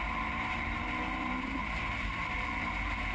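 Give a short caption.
A race car's engine at high revs, heard onboard. Its pitch climbs steadily and drops back at each gear change, several times, over a constant rush of wind noise.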